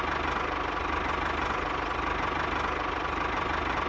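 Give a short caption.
A tractor engine running steadily with an even, low knocking chug.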